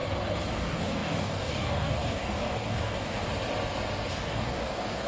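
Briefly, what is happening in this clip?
Handheld butane blowtorch burning with a steady rushing hiss.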